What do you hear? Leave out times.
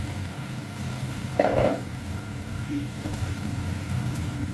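Beef pieces sizzling steadily in oil in a pot on a gas stove, over a steady low hum.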